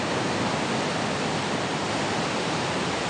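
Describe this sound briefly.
Ocean surf: waves breaking and washing ashore in a steady rushing noise.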